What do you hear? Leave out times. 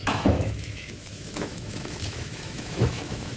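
Scattered light knocks and rustles of a person moving about a small room, including clothing rustling as a sweatshirt is pulled off over the head.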